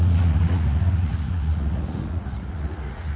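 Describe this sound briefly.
A paintbrush stroking wood stain back and forth along pine boards.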